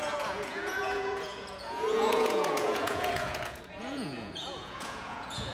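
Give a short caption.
Live basketball play in a gym: a basketball bouncing on the hardwood floor and sneakers squeaking, with players' and spectators' voices calling out.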